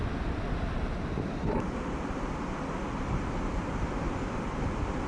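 Steady wind buffeting the microphone over the rush of river water running through rocky riffles, with one light knock about one and a half seconds in.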